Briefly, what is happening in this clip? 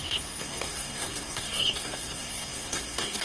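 Crickets trilling steadily at night.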